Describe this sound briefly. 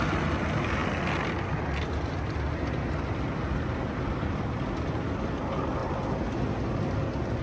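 Tunnel car wash heard from inside the car: water spray and machinery running under a faint steady hum.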